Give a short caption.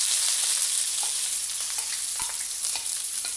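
Chopped onions sliding into hot oil in a wok and sizzling, the hiss loudest as they go in and easing slightly after, with a few light knocks of a spatula against the plate and pan.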